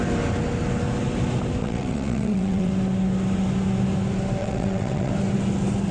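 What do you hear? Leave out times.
Volkswagen Jetta driving, heard from inside the cabin: a steady engine drone over road noise. The engine note climbs slowly as the car gathers speed.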